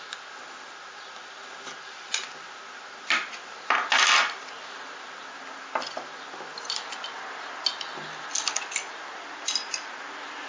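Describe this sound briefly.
Small hard objects clicking and knocking as they are handled and set down on a wooden table: bone stamp blanks and a wooden folding ruler. Separate clicks come first.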